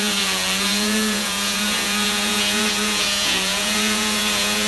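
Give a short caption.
Two-stroke chainsaw fitted with a debarker head running at full throttle as it strips bark from a log.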